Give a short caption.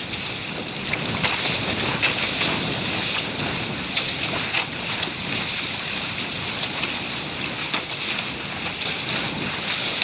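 Water rushing and splashing along the hull of a Prindle 16 catamaran sailing at speed, with wind buffeting the microphone. Frequent short, sharp slaps of spray and small waves cut through the steady rush.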